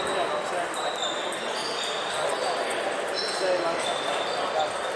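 Busy table tennis hall: a steady babble of many voices, with table tennis balls bouncing and clicking on tables and bats from the matches all around.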